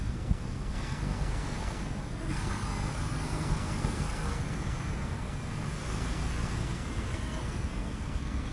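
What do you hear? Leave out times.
Road traffic: vehicle engines running in a steady low rumble, with the noise of passing traffic over it.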